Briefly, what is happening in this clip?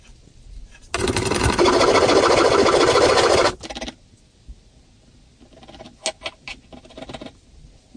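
A hand file scraping across the side of a boxwood hand-plane body in runs of strokes.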